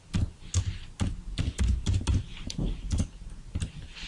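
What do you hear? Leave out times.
Typing on a computer keyboard: sharp keystroke clicks in short, irregular runs with brief pauses.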